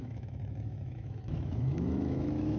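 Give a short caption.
Drag cars' engines revving hard for burnouts, with tyre spin.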